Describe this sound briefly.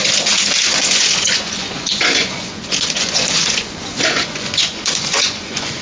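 Mealtime sounds at a table: a fork clicking against dishes and crunchy bites of raw celery, in scattered sharp clicks and crunches.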